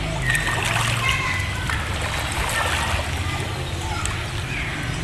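Water lapping and splashing at the shoreline, with faint voices calling in the distance.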